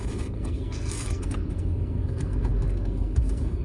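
Steady low rumble of a car on the move, engine and road noise heard from inside the cabin, with a few faint clicks.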